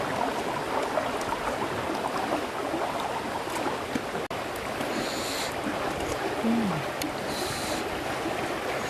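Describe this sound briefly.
A steady rushing noise like running water, with a few small clicks and ticks over it.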